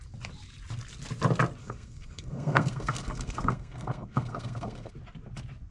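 Irregular knocks and patter as a small bait cast net with a freshly caught mullet is handled on a boat.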